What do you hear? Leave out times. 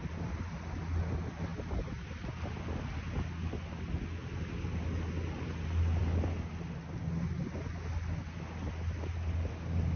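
Motorboat engine running with a steady low hum, with wind buffeting the microphone and water rushing past the hull.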